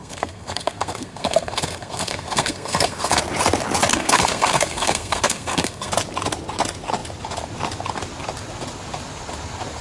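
Horse hooves clip-clopping at a steady walk as a horse-drawn carriage sets off, quiet at first, growing louder to a peak about three and a half to four and a half seconds in, then fading away.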